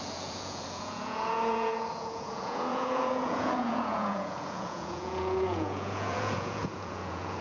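Porsche 911 GT3 RS's naturally aspirated flat-six engine pulling away and accelerating. Its pitch climbs and drops several times as it revs through the gears, over a steady low traffic hum.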